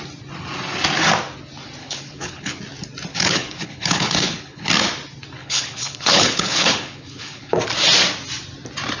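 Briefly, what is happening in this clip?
Folding knife slicing through packing tape along the seams of a cardboard box, in irregular scraping strokes with sharp clicks and rustling as the cardboard is handled.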